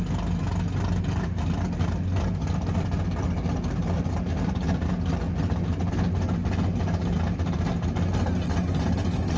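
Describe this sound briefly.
Small-tire drag race car engines running loud at high revs.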